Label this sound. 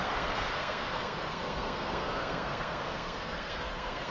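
surf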